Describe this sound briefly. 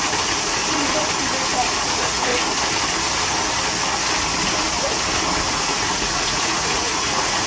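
Narrow waterfall splashing steadily onto rocks, a constant rushing of water.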